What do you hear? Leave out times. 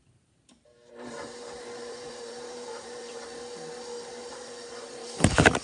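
A few scattered knocks and clicks of handling at the mixer bowl.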